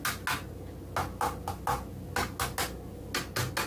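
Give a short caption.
Logitech G Pro tenkeyless mechanical keyboard with Romer-G tactile switches being typed on in quick runs of keystrokes separated by short pauses.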